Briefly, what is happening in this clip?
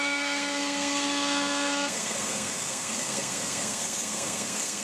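Woodworking machines running in a string of short edited clips, starting with a drill press boring into a hardwood part and including a band saw. Each clip is a steady machine whine on a few fixed pitches that cuts off abruptly into the next.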